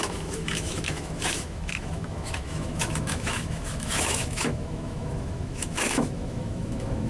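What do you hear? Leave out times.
Cardboard shipping box being handled and torn open: a run of sharp crinkles, taps and scrapes.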